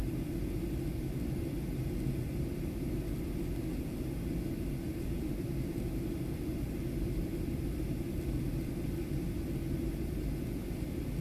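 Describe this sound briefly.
Steady cabin noise inside a Boeing 737-800 jet airliner on approach: an even, constant low rumble of the engines and rushing air, heard at a window seat over the wing.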